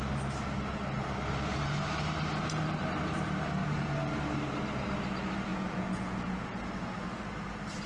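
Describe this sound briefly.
Two diesel-electric locomotives running as they roll slowly along the track.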